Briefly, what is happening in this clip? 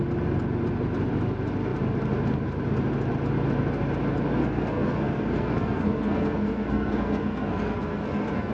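Fiat 500's air-cooled two-cylinder engine heard from inside the cabin while driving, its sound sped up with time-lapse footage so that the revs rise and fall quickly.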